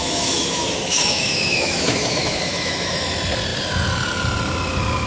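Aircraft passing overhead, its engine whine slowly falling in pitch over several seconds over a steady background rumble. A single sharp knock comes about a second in.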